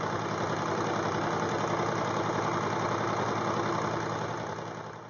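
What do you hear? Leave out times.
Electric sewing machine top-stitching a folded skirt hem.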